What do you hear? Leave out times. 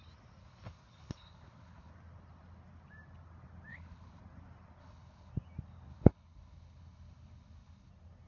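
Wind rumbling on the microphone, with a few scattered sharp taps.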